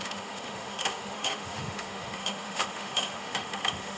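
Irregular metallic clicks and light rattles as an electric disc horn is worked loose from its mounting by hand and its 10 mm bolt is undone, over a steady low hum.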